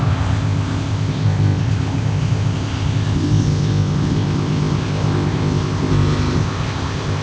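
A road vehicle's engine running steadily amid street traffic, a low hum that shifts slightly in pitch.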